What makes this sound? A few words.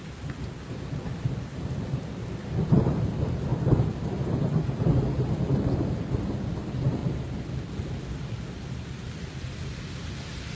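thunderstorm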